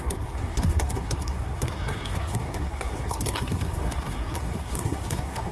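Irregular light taps and slaps, small fish flapping against the boat's hull, over a steady low rumble.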